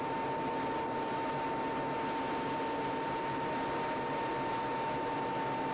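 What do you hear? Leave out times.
Piston engine and propeller of a light single-engine aircraft running steadily, heard loud from inside the cockpit, with a steady high whine running over the engine noise.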